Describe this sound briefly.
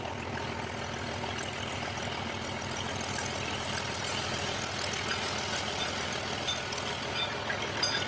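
Narrow-gauge Alco diesel locomotive's engine running steadily as it approaches.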